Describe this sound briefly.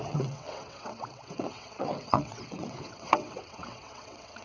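Small waves lapping against the hull of a small fishing boat.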